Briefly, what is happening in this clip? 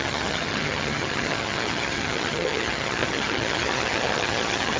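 Shallow creek water running over rocks, a steady rush.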